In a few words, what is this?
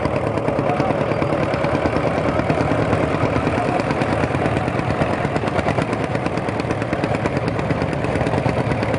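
tractor engine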